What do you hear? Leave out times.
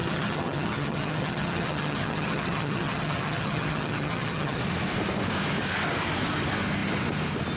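Steady rush of motorbike riding noise in dense scooter traffic.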